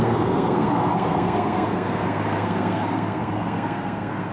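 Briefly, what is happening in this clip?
A pickup truck passing on the road.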